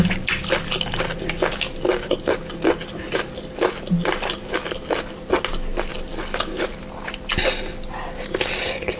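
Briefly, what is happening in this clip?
Close-miked crunchy chewing and biting of raw cabbage leaves dipped in chili sauce, with dense crisp crackles and mouth clicks.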